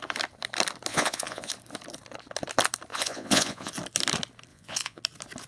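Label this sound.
chewing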